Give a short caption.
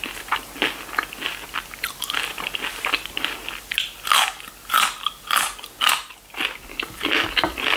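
Close-miked eating: steady crunchy chewing of nachos, tortilla chips with soft toppings.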